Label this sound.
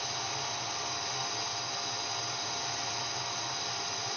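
vacuum cleaner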